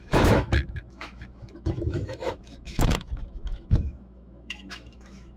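Scattered clicks, knocks and scrapes of hands handling the brass hose fittings and caps on top of a Pittsburgh 2.5 CFM vacuum pump; the loudest knock comes about half a second in.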